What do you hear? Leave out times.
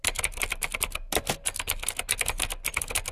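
Rapid typing.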